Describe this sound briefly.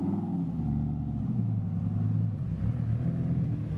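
Devon GTX's V10 engine and exhaust running at low revs as the car pulls away slowly.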